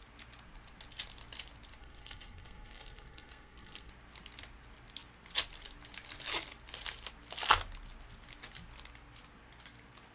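Trading-card pack wrapper crinkling and tearing as a pack is opened, with cards shuffled in hand; the loudest crinkles come around five and a half, six and a half and seven and a half seconds in.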